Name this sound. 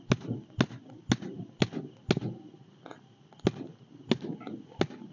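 machete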